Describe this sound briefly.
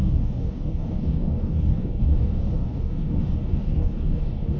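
Cummins ISM diesel engine and Voith four-speed automatic drivetrain of a 2000 Gillig Phantom transit bus, heard from inside the cabin while under way.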